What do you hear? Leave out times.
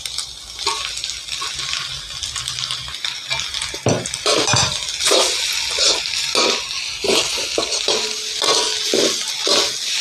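Shredded parotta, egg and vegetables frying in a metal wok with a steady sizzle.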